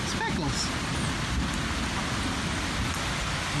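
Rain pouring steadily, with one short sharp click about three seconds in.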